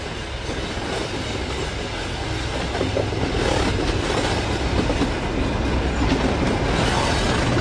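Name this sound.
diesel train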